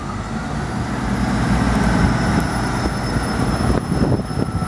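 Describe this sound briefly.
Class 159 diesel multiple unit pulling away under power, its underfloor Cummins diesel engines running hard as it accelerates past.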